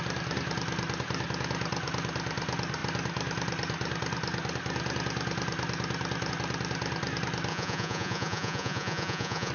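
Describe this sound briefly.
Suzuki TL1000S 90-degree V-twin idling steadily through a carbon slip-on muffler with its baffle removed.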